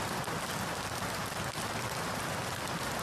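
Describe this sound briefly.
Small wood campfire crackling, a few scattered sharp pops over a steady background hiss.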